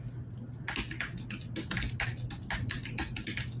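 Typing on a computer keyboard: a quick run of key clicks starting about a second in.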